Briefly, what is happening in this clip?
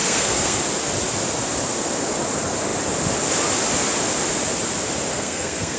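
Shallow surf washing up the sand and draining back, a steady hiss of water with wind on the microphone.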